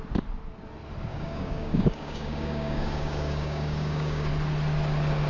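Engine of heavy farm machinery running steadily, a low even hum that settles onto one steady pitch about one and a half seconds in, with a short click near the start.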